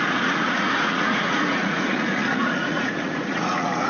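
Steady rush of running water in a reef aquarium fed by a sump, loudest in the first half and easing off near the end.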